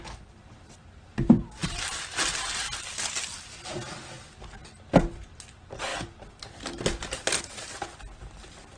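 Foil trading-card pack wrappers crinkling and being torn open, with two sharp knocks on the table, one about a second in and another about four and a half seconds in.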